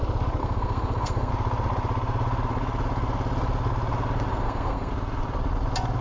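Royal Enfield Himalayan's single-cylinder engine running steadily while the motorcycle is ridden, with a fast, even thump of firing pulses. Two sharp clicks come through, about a second in and near the end.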